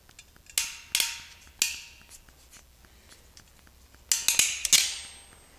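Hand ratcheting crimper clicking sharply as its handles are squeezed to crimp a terminal pin onto a wire: a few clicks about a second in, then four in quick succession around four and a half seconds in, the last one the loudest.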